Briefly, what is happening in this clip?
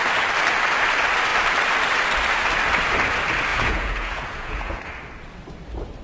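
Audience applauding steadily.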